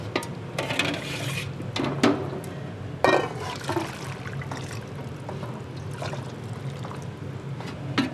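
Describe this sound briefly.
Liquid pouring and splashing over a steady low hum.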